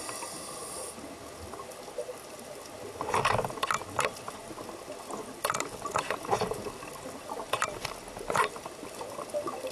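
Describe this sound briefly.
Underwater scuba breathing heard through a camera housing.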